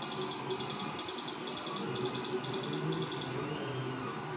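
DIY filament runout sensor's buzzer beeping a high-pitched alarm in rapid bursts, about two bursts a second, then stopping a little past three seconds in. It signals that the filament has stopped moving through the sensor for 20 seconds because it has been cut.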